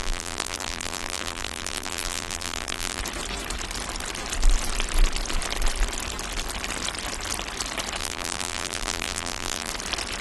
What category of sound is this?
Sound effects > Objects / House appliances